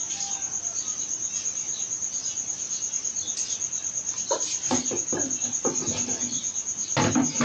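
A cricket chirping steadily in a fast, even pulse at one high pitch. Short louder sounds come around four and a half seconds in, and a louder burst of lower noise comes about six and a half seconds in.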